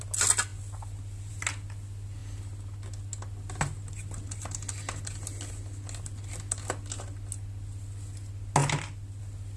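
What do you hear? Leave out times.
Small screwdriver clicking and scraping on the screws of a Dell Latitude E6320 laptop's plastic base cover as they are undone, giving scattered sharp clicks and taps, some in quick clusters. A steady low hum sits underneath.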